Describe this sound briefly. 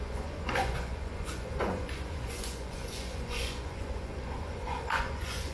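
A few light clicks and rustles of food and takeout containers being handled on a table.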